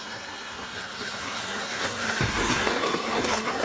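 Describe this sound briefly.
Traxxas X-Maxx RC truck towing a plastic sled over packed snow: a scraping hiss of tyres and sled that grows steadily louder as they come close and pass.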